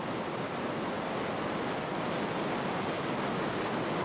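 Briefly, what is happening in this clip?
Steady rush of water pouring through Folsom Dam's failed spillway gate.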